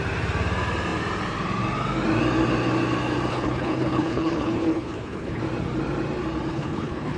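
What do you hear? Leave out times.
A motor vehicle engine running and revving.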